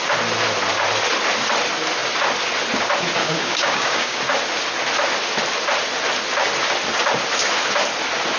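Footsteps of a hiker walking at a steady pace, about three steps every two seconds, each step a sharp tap, over a steady hiss.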